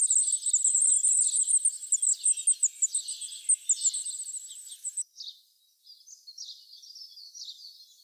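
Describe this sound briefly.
Goldcrest nestlings begging for food: a dense chorus of very high, thin cheeping calls.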